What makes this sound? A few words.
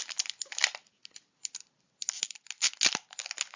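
foil wrapper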